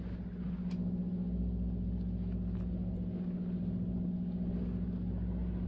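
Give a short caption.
A fishing boat's engine running steadily, a constant low hum, with a few light clicks on top.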